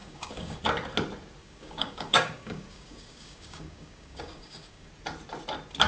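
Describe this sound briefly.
Plastic clicks, knocks and rubbing of a Honeywell Rondostat radiator valve head being handled and worked onto its valve adapter. The clicks come irregularly.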